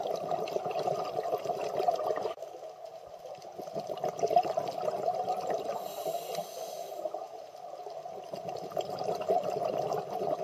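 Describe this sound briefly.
Scuba diver breathing through a regulator, heard from the camera's underwater housing.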